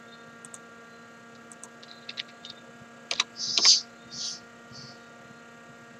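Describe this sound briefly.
Steady electrical hum with scattered light clicks of a computer keyboard and mouse.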